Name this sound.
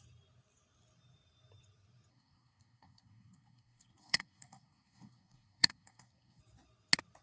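computer mouse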